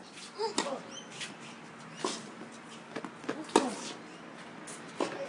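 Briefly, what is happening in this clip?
Tennis ball being struck with rackets and bouncing on a hard court during a rally.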